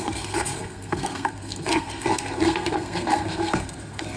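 A hand mixing thick, wet flour-and-spice batter in a steel plate: squelching and scraping, with irregular sharp clicks, the sharpest a little after three and a half seconds in.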